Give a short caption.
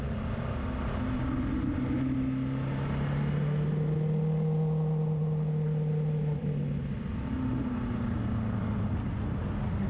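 Motorcycle engine pulling up a climb, its pitch holding, dropping and rising again several times with throttle and gear changes, over a low rumble of wind and road noise.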